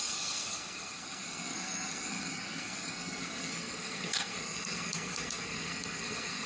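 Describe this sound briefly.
Small 3.5-inch gauge live steam 4-6-0 locomotive hissing steam as it runs.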